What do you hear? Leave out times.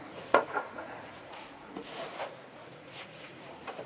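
A snow shovel scraping and digging into deep, packed snow.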